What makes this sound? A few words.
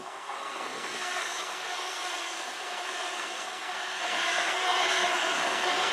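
passenger train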